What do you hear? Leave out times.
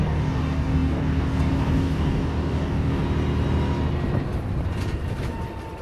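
Loud Leyland O.680 six-cylinder diesel of a Bristol RELL6L single-deck bus running under load, heard from inside the saloon.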